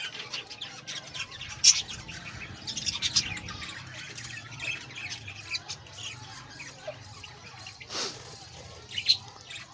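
A flock of budgerigars chirping, many short high calls overlapping throughout.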